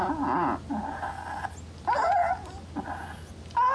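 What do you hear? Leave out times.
Small white dog whining from inside its wire cage.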